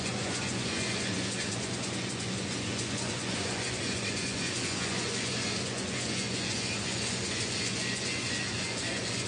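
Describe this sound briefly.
Flux-cored arc welding (FCAW): the wire-fed arc crackles and sizzles steadily without a break, over a steady low hum.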